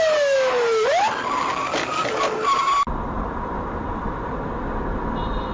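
Car tyres squealing in a skid: one long squeal sliding down in pitch, then jumping sharply up, over engine and road noise. About two and a half seconds in it cuts to a steady low road rumble.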